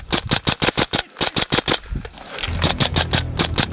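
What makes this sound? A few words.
airsoft gun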